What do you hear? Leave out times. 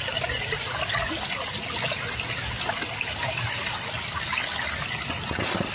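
Shallow paddy water trickling steadily over and through a woven bamboo-slat fish trap laid in a cut in the field bund, with a few louder splashes as hands work in the water.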